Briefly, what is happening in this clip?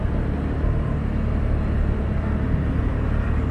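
Road traffic heard from a car driving through town streets: a steady low engine and road hum.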